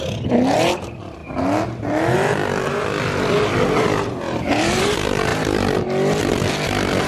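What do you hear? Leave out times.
Cars doing donuts and burnouts, including a Cadillac CTS sedan: engines revved hard in repeated rising and falling sweeps over the hiss and squeal of spinning tyres on wet pavement.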